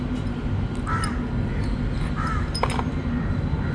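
A bird calling twice, two short calls a little over a second apart, over a steady low background hum.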